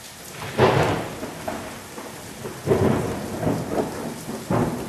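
Thunderstorm: steady rain with rolling thunder, the loudest rumble about a second in and further rolls around three and five seconds.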